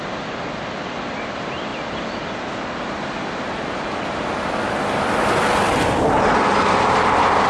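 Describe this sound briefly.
Waterfall rushing steadily over rock.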